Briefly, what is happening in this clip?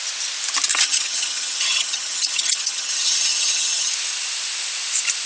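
Ink pen nib scratching across paper in short strokes, with a few sharp clicks and taps scattered through.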